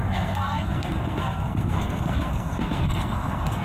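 Hoofbeats of a horse cantering on loose arena dirt, a rhythm of low thuds.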